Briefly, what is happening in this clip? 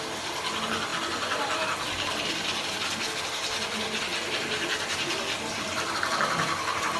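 Teeth being brushed with a manual toothbrush: a continuous wet scrubbing of the bristles, with a few louder stretches.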